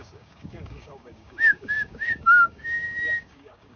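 A person whistling a short tune: four quick notes, the last dipping lower, then one longer held note.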